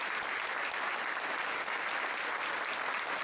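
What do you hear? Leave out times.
Audience applauding, a steady round of clapping that starts suddenly.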